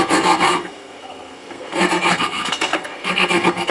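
Hacksaw cutting into a metal skateboard truck clamped in a vise, with rapid rasping back-and-forth strokes. The sawing stops about half a second in and starts again after a pause of just over a second.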